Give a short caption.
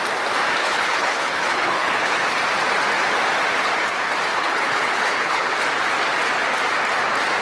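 Audience applauding steadily, a dense even clapping that starts suddenly as the piano stops.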